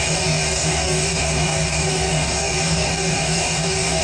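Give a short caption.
Cordless drill running at a steady speed, boring a hole into the steel agitator shaft of a tub washing machine, its motor hum holding one even pitch throughout.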